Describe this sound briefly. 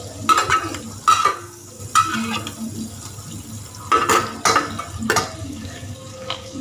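A metal spatula scraping and clinking irregularly against a stainless steel saucepan as Planta margarine is stirred, the margarine melting and sizzling in the pan.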